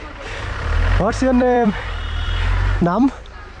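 Short stretches of speech, one about a second in and a brief question near the end, over a steady low rumble.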